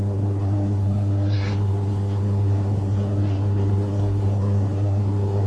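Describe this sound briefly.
A steady low hum, growing slowly louder, with a few faint short clicks scattered through it.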